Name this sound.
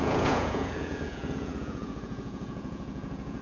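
motorcycle engine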